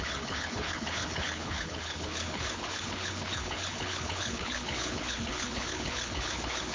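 High-speed paper cup forming machine running: a rapid, even clatter from its mechanism over a steady low hum.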